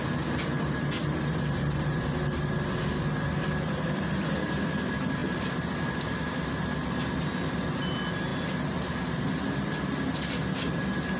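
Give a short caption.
Inside a Volgabus 5270G2 city bus.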